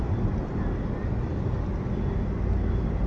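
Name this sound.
rumble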